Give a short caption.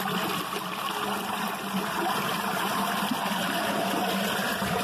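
A stack of toilets flushing in a chain.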